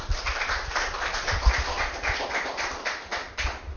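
Handheld microphone being handled and passed between speakers: low thumps and rubbing on the mic body, with faint scattered taps.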